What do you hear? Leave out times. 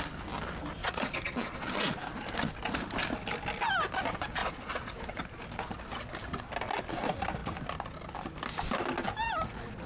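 Irregular taps, knocks and clatter of a plastic laundry basket and rubber water balloons being handled.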